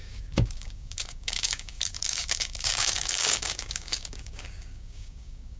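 A soft thump a little under half a second in, then a foil trading-card pack wrapper crinkling and tearing as it is ripped open, for about three seconds.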